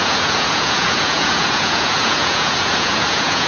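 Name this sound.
rain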